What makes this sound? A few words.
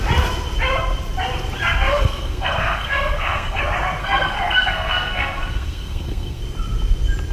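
beagle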